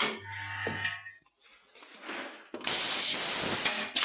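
Pneumatic automatic button-attaching machine cycling: a loud hiss of compressed air lasting just over a second near the end. A brief low buzz and a few clicks come about half a second in.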